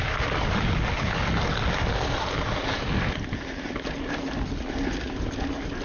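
Wind rushing over the camera microphone and mountain-bike tyres rolling on gravel, getting quieter about three seconds in as the bike moves onto smooth dirt singletrack, where a faint steady hum is left.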